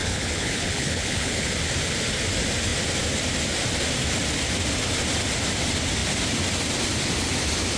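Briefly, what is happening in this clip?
Waterfall.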